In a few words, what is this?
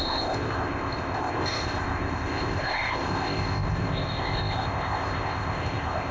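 voices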